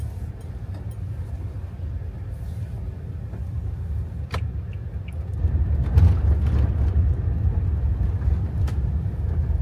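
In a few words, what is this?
van engine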